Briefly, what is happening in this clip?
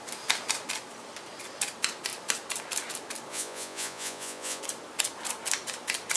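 A resin-loaded brush stippling fiberglass mat onto a mould form.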